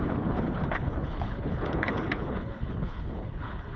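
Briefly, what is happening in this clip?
Wind rushing over the action-camera microphone of a mountain bike ridden fast, with the tyres rumbling over the trail and the bike rattling, plus many small clicks and knocks.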